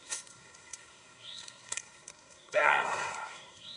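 A man's loud, breathy exclamation about three seconds in, lasting about a second and fading out, as he sets the hook on a fish. Earlier there are a few faint clicks and a bird's short rising-and-falling chirp.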